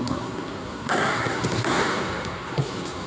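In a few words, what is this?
table tennis ball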